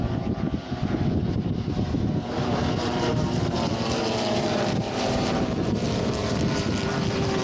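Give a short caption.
Engine and propeller of a large-scale radio-controlled model fighter plane running steadily.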